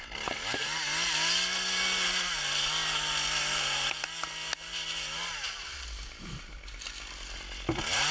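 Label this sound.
chainsaw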